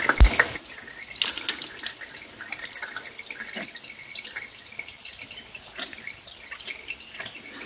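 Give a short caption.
Used engine oil pouring from the drain hole of a Toyota 5.7 L i-Force V8's oil pan into a catch pan, with the drain bolt just removed.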